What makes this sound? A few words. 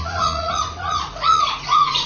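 puppy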